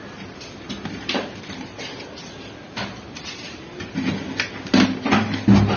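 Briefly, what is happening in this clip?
Scattered light clicks and knocks of hands handling an opened plastic extension socket box and its wiring.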